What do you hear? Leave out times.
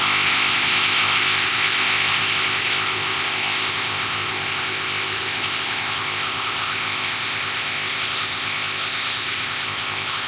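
A steady machine hum: several unchanging low tones over a constant hiss.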